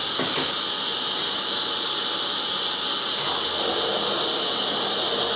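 Steady hiss of water running through the wort-chilling hoses while the wort is cooled.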